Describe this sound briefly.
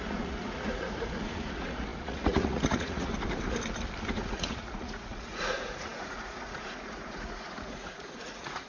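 Ride noise from an electric mountain bike on a trail: wind buffeting the microphone over tyre rumble, with occasional knocks and rattles.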